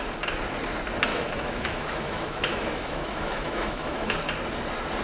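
Road bike pedalled on a Wahoo KICKR 2018 direct-drive smart trainer, spinning up toward 20 mph: a faint steady whir from the drivetrain and trainer, with scattered light ticks. It is heard through a lavalier mic, which hides most of the trainer noise.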